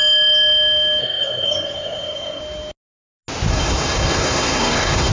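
A single struck bell-like chime rings out and fades slowly over about three seconds, then cuts off. After a brief silence comes a steady outdoor hiss with low rumbles.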